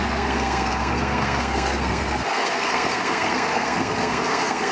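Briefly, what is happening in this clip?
Shantui DH17C2 bulldozer's diesel engine running steadily as the dozer pushes dirt.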